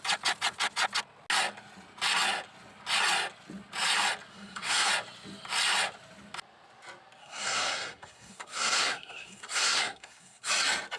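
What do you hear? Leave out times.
Hand file rasping along the bevel of a steel knife blade in repeated push strokes.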